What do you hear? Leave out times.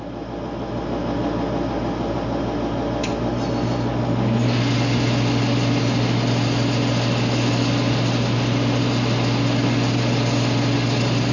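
Forced-air gas garage unit heater starting up and running.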